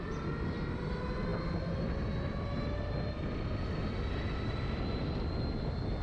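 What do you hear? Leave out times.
Suzuki e-Let's electric scooter's motor whining as it rides, the whine rising and falling in pitch several times with speed, over a steady low rumble of wind and road noise.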